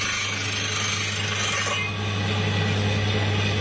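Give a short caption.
Truck-mounted water well drilling rig running under test: a loud, dense, noisy machine sound.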